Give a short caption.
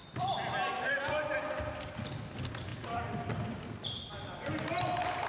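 Basketball game sounds on a hardwood gym court: the ball bouncing, short high sneaker squeaks, and players shouting and calling to each other, echoing in a large hall.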